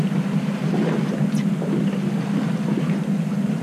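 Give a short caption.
Fishing boat's engine running with a steady low hum.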